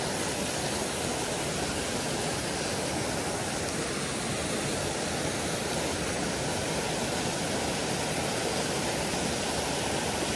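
Small mountain stream rushing over rocks and little cascades close by, a steady, even rush of water.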